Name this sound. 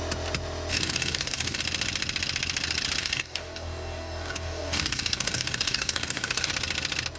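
impact wrench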